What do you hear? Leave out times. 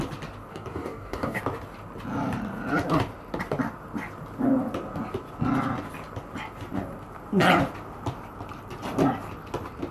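Maltese dog play-growling in short repeated bursts while tussling with a person's hand.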